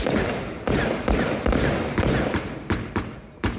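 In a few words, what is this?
fireworks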